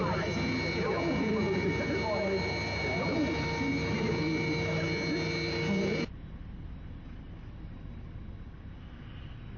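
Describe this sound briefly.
Su-30MKM's twin AL-31FP turbofan engines running on the ground with a steady high whine, a voice talking over them.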